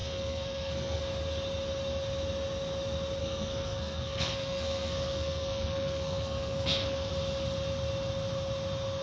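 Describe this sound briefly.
Car wash machinery running: a steady rushing noise with a constant mid-pitched tone under it, and four brief swishes spread through it.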